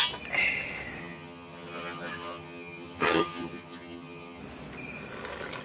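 Night insects chirping steadily in a thin, high trill, with a sharp clatter of metal cookware at the start and another clank about two and a half seconds in.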